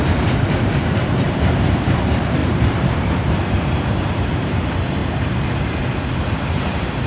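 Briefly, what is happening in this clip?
Autorack freight cars rolling past at close range: a steady rumble of steel wheels on the rails.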